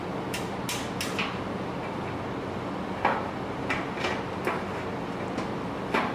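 Sheet-steel top panel of a flat-packed wall cabinet being handled and set onto its corner uprights: a few light clicks, then a knock about three seconds in as it lands, followed by smaller taps and knocks of metal on metal as it is shifted into place.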